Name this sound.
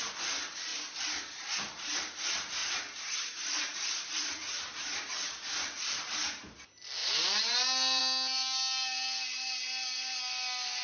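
multi-tool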